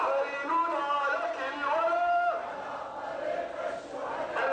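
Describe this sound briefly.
A crowd of marchers chanting slogans in unison, with rhythmic pauses between phrases.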